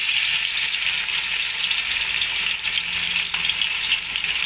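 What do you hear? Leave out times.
Marinated chicken pieces deep-frying in hot oil in a metal pot: a steady sizzling crackle that holds even throughout.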